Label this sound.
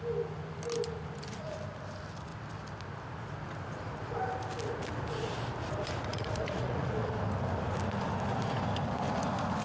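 traffic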